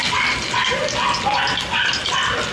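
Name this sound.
frying oil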